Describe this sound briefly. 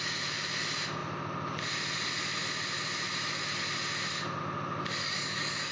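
Battery-pack laser welding machine at work, a loud steady hiss with a high whistle.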